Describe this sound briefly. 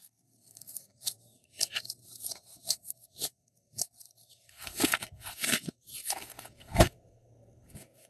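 Glossy slime being pressed flat, stretched and folded by hand: irregular runs of sticky crackling and popping clicks.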